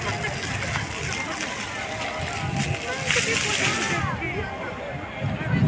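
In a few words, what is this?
fountain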